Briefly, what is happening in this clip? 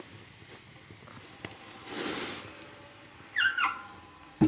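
A wood fire burning in a wood stove, a steady hiss with faint crackles.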